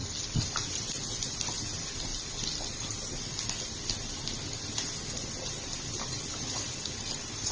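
Thinly sliced onions frying in oil in a small pan, making a steady crackling sizzle. Two brief louder noises come near the end.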